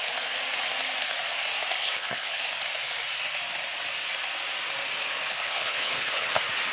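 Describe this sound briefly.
A model train of a red Seibu 9000 series set runs along the track past the microphone.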